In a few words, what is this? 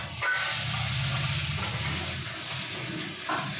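frying garlic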